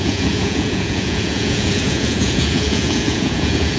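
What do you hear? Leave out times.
A freight train's LPG tank cars rolling steadily past, with the continuous rumble of steel wheels on the rails.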